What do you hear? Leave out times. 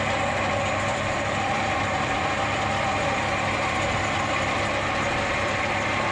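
An engine running steadily with an even hum.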